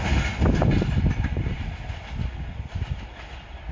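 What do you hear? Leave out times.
Express train with an electric locomotive and passenger coaches passing close by at speed. The wheels clatter over the rail joints in a dense, rapid run of clicks under a steady rumble.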